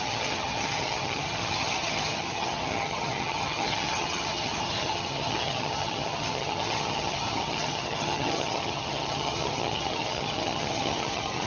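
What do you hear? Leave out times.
Handheld shower running steadily, its water spraying over a person's soapy head and body to rinse off the shampoo.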